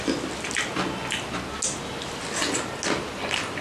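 Fingers squishing and mixing boiled rice with fish curry on a banana leaf, close to the microphone: irregular wet clicks and smacks about every half second.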